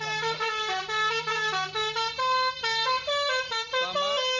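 Tour bus's multi-tone 'telolet' air horn playing a rapid tune of stepped notes, loud and continuous. A low steady hum sits beneath it for about the first three seconds.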